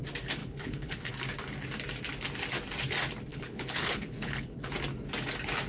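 Gift wrapping paper crinkling and rustling as a small present is unwrapped by hand, in a run of quick crackles that grows loudest near the end.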